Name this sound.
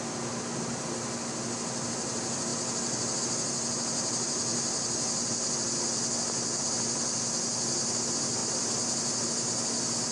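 insect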